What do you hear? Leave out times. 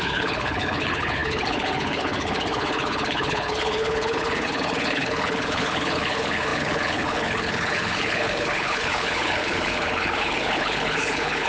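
Valpadana 4RM 300 articulated compact tractor's engine running steadily while the tractor drives along a rough dirt track, heard from the driver's seat.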